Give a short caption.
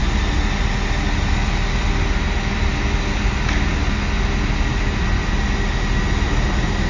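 A crane truck's diesel engine running steadily, keeping the boom's hydraulics powered while a steel column is lowered.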